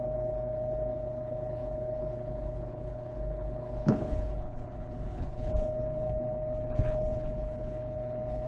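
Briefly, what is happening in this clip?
Gas torch flame running steadily into a ceramic melt dish, melting precipitated gold powder.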